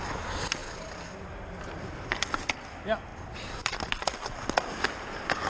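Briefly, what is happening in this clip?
Ice skates scraping and carving on the ice.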